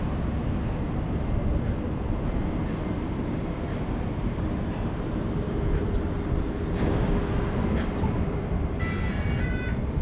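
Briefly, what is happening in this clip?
Wind rumbling on the microphone and street noise during a bicycle ride through city traffic.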